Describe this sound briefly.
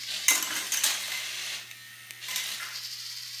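Hexbug BattleBots remote-control toy robots clattering and knocking against each other and the plastic arena.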